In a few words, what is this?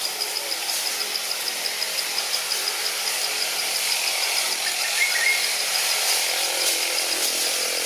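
insects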